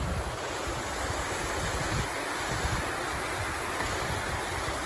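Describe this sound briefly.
Steaming hot-spring water rushing and splashing down a narrow stone-lined channel in a steady rush, with some low wind rumble on the microphone.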